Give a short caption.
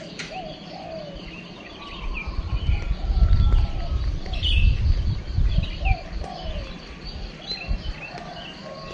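Many small birds chirping and twittering together: quick high chirps over lower, repeated calls.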